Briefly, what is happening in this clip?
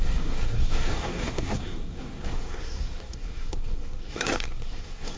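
Glass jar handled over a terracotta saucer as soil is shaken out of it: scraping, light clinks and a few sharper knocks.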